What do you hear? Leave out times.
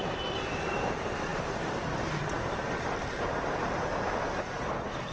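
Motorbike engine running while riding along a street, with wind noise over the microphone.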